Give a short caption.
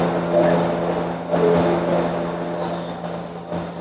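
Used engine oil pouring out of the open drain hole of a Ford Explorer ST's oil pan into a catch pan, over a steady low machine hum, with a few faint knocks.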